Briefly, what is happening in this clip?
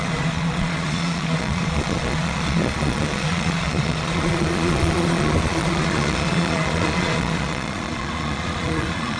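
Massey Ferguson 7720S tractor driving a JF FCT1050 trailed forage harvester as it chops and blows grass into a trailer, engine and machine running steadily together with a tractor and trailer alongside.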